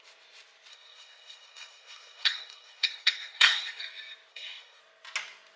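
Dishes and cutlery clinking: a run of small light ticks, then a few louder clatters in the middle, over a faint steady hum.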